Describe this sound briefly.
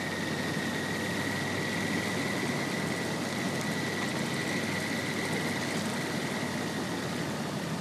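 Yamaha VMAX1200's V4 engine running steadily while riding at modest speed, heard from an onboard camera with steady wind noise over the microphone. A thin high whine drifts slowly up and down in pitch.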